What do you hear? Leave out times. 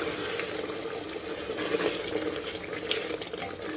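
Beef liver in spice paste sizzling as it is fried in an open aluminium pressure cooker, stirred with a wooden spatula.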